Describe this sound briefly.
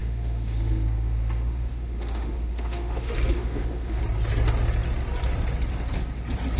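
Diesel engines of a JCB 3DX backhoe loader and a Powertrac 434 DS tractor running steadily with a heavy low rumble.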